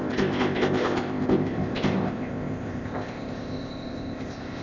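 Aircraft assembly hall noise: a handful of sharp metallic clanks and knocks in the first two seconds over a steady industrial din, which then carries on evenly.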